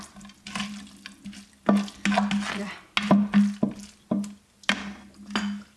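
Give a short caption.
Wooden spatula stirring and tossing food in a terracotta mortar bowl, with irregular knocks and scrapes of wood and a spoon against the clay.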